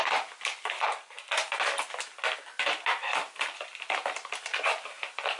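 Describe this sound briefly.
Small cosmetic tubes, bottles and jars being handled and set into a box lid one after another. They make a quick, irregular run of clicks and knocks, with some crinkling of packaging.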